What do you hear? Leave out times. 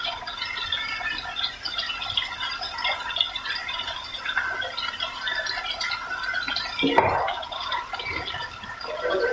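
Spice masala frying in hot oil in a kadai.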